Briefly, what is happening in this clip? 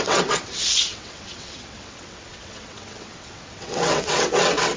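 Felt-tip marker scratching across kraft pattern paper in quick back-and-forth strokes, coming in several bursts with short pauses between.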